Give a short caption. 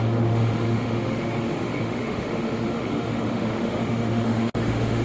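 Keihan 10000 series electric train standing at the platform, its onboard equipment giving a steady low hum with no change in pitch.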